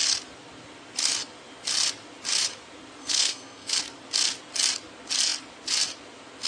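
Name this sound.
DC motor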